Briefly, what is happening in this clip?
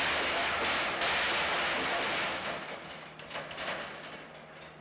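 Heavy steel lid of an animal-proof litter receptacle clanking: a few single knocks.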